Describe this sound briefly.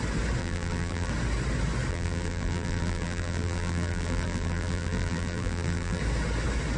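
Steady rushing of water from a small backyard pond waterfall, running over rocks into the pool, an even unbroken hiss with no pauses.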